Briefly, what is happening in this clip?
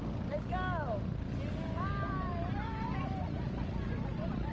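Wind rumbling on the microphone over the surf, with several women's voices calling out in long, gliding shouts.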